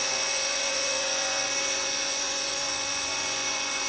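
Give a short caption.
Align T-Rex 250 electric RC helicopter hovering: a steady high whine from its brushless motor and drivetrain, with the rotor's buzz.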